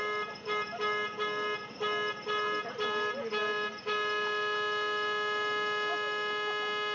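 The horn of a 7¼-inch gauge miniature GP40 diesel locomotive, one steady pitch, sounded as a rapid string of short toots, then one long blast of about four seconds, then two more short toots near the end.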